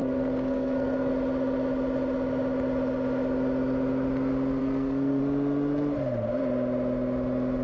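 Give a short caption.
Knobby Pirelli Scorpion Rally dual-sport tyres droning on asphalt under a motorcycle at speed.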